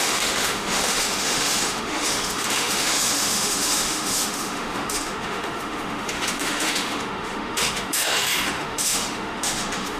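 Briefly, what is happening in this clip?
Kitchen cookware being handled as dry pasta goes into a pot of water.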